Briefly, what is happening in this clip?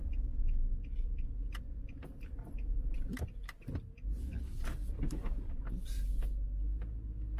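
Car driving slowly, heard from inside the cabin: a steady low engine and tyre rumble.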